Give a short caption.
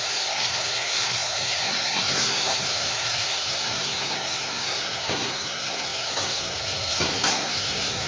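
Flat beans in mustard-seed paste sizzling steadily in a steel wok, with a metal spatula scraping and turning them now and then.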